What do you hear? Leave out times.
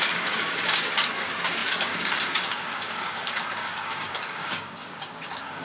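OO gauge model train, a Hornby Q6 steam locomotive hauling four-wheel Pilchard wagons, running along the track with the wheels clicking over the rail joints.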